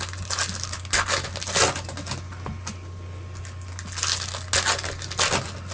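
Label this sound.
card pack wrapper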